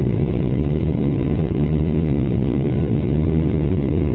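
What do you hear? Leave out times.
Airliner cabin noise in flight: the jet engines and rushing air make a steady low rumble, with a faint steady whine above it.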